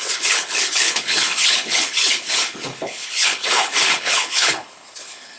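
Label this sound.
hand plane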